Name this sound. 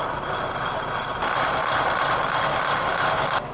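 hole saw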